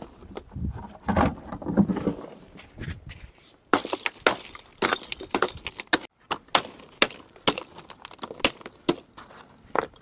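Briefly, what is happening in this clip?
A bucket of loose rubble tipped out onto rocks, a short rushing clatter.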